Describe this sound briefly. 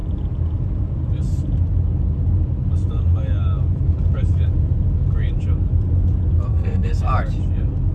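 Road and engine noise inside a moving car.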